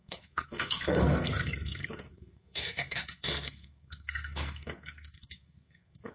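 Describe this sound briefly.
Steel perforated ladle pressing and scraping cooked herbs in a steel tea strainer: faint, irregular metal clicks and scrapes.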